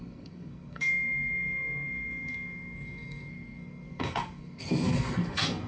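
A phone's notification chime: a single clear ding about half a second in that rings on and fades away over about three seconds. Near the end, two clicks and then rustling handling noise with a sharp snap, the loudest moment.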